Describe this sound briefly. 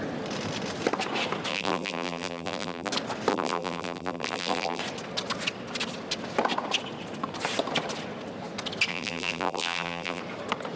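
Tennis rally on a hard court.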